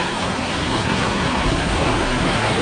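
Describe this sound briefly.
Sea surf.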